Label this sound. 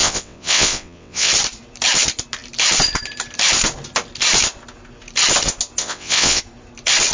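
airsoft gun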